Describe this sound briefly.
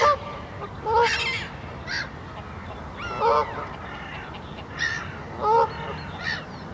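Geese honking.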